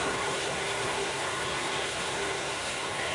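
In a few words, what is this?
whistle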